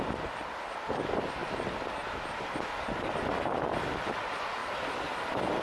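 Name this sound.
wind noise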